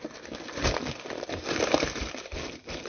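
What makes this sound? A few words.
plastic bag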